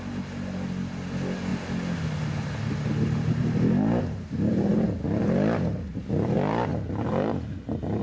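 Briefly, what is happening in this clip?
ATV engine revving hard in repeated bursts, rising and falling over and over as the quad pushes through deep, sloppy clay mud and water.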